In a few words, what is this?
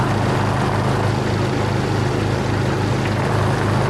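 boiling liquid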